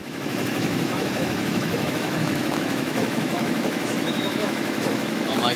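A small boat's motor running steadily at low speed.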